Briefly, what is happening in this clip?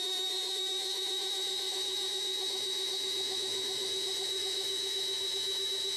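Kingblue 13 mm cordless drill boring a large wood auger bit into a log under heavy load: a loud, steady motor whine held at one even pitch throughout.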